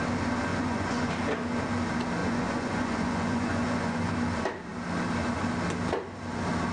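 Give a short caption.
Steady blower noise of hand-held hot air welders running, with a constant low hum, broken by a few sharp knocks as TPO membrane is handled and pressed on a wooden bench.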